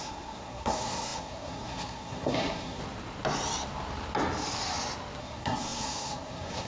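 A stylus pen tapping and scraping across an interactive whiteboard screen as words are underlined. There are about six short, faint strokes, each a sharp tap followed by a brief scratchy rub.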